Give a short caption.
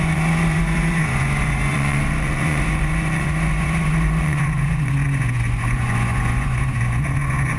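Racing kart engine heard from on board at race pace.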